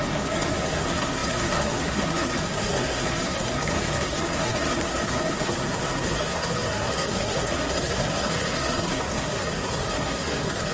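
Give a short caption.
Helicopter running close up: a loud, steady rush of rotor and engine noise with a constant whine through it that holds one pitch.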